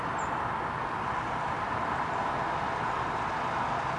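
Boeing 737-800 airliner on approach with its gear down, its CFM56 turbofan engines making a steady, even rushing noise.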